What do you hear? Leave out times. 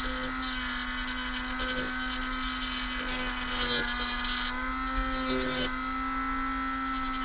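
Cordless rotary tool running steadily with a small cutting disc, grinding into a thin sheet-metal piece in several spells of harsh, hissing cutting.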